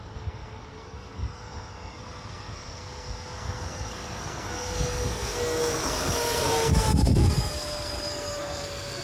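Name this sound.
model jet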